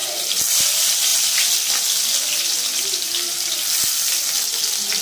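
Chopped onions frying in hot oil in a kadai, with tempered mustard and cumin seeds: a steady, loud sizzle with scattered small crackles.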